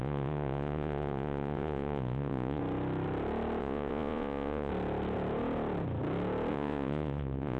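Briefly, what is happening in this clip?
Off-road vehicle engine running loud on a trail ride.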